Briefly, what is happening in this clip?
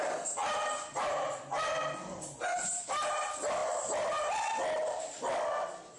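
Dogs alert-barking at the mail carrier, rapid barks following one another almost without pause.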